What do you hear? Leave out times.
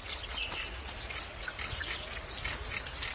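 Red-necked tanager (saíra militar) singing: a continuous run of rapid, thin, high-pitched twittering notes.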